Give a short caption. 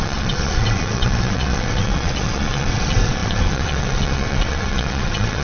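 Car running slowly on the road, heard inside the cabin as a steady low rumble of engine and tyres, with a faint regular ticking over it.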